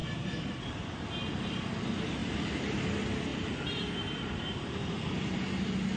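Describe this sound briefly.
Steady road traffic noise, a continuous low rumble of passing cars and motorbikes.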